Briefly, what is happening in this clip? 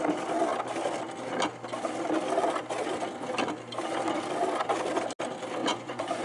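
Kushlan electric cement mixer running with its drum spinning on the gear drive: a steady motor hum with the drive gearing clattering and ticking. It spins freely now that a spacer washer keeps the drive gear off the drum, though the drum is slightly out of round.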